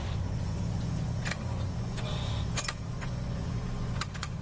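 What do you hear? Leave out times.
Case CX17C mini-excavator's diesel engine running steadily under hydraulic load while it digs a trench.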